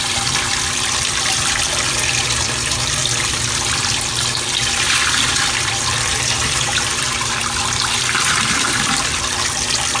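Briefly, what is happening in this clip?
Water pouring steadily from a top-loading washing machine's fill spout into the drum, splashing onto wet sponges and foam.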